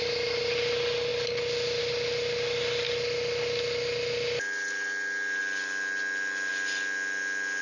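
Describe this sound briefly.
Airbrush hissing as it sprays silver chrome paint in light passes, with a steady hum beneath.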